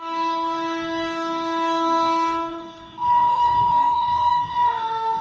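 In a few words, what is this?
train horn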